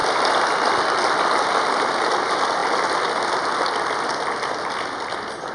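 Audience applauding, a dense even clatter of hand claps that slowly dies away toward the end.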